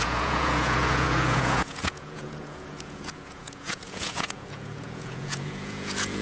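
A motor vehicle engine runs steadily and grows louder, then cuts off abruptly about one and a half seconds in, and comes back and builds again near the end. Scattered sharp clicks and crackles from the smouldering coconut-husk fire are heard between.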